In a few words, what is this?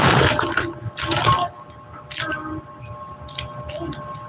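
candy wrappers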